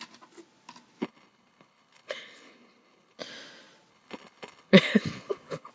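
Stifled laughter from a person: four short breathy bursts, the loudest about four and a half seconds in with a brief voiced snort.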